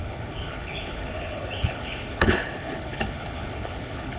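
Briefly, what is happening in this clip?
A broad knife blade scraping the scales off a fish on a board, in several bursts of quick rasping strokes with pauses between. A few single sharp knocks of the blade stand out.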